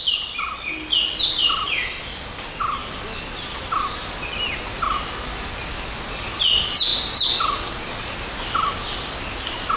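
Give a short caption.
Birds chirping.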